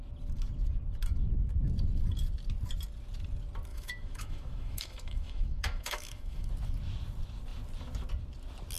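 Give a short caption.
Socket wrench loosening a spark plug from the tiller's small engine: irregular metallic clicks and taps of the ratchet and socket, over a low rumble.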